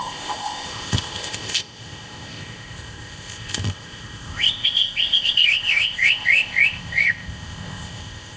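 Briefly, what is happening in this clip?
A caged cucak ijo (green leafbird) singing in three bursts of quick, high, downward-sweeping notes, with short lower chirps in between.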